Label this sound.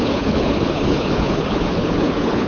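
creek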